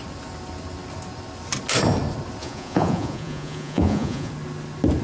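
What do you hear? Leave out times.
A run of sharp, ringing knocks.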